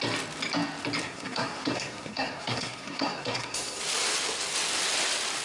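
A run of irregular sharp clicks and knocks for about three and a half seconds, then a steady rustle as a white protective sheet is pulled off a 37-inch telescope mirror in its wooden crate.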